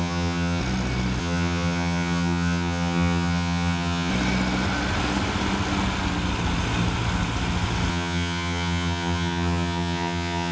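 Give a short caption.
Massey Ferguson 135 utility tractor's engine running steadily as the tractor drives about, a low, even engine note.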